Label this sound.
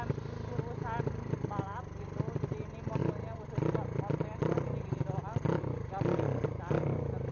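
motorcycle engine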